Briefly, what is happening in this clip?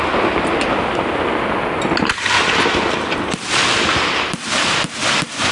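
Aerial firework shells bursting in clusters of sharp bangs, one after another, over a steady hiss.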